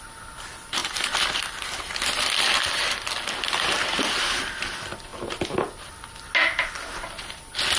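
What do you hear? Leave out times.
A taped cardboard shipping box being cut and opened with a box cutter: scattered clicks, knocks and scrapes of the blade, tape and cardboard flaps.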